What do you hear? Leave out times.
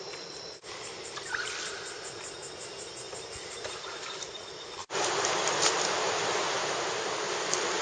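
Bush ambience: a steady high drone of insects with scattered short bird calls.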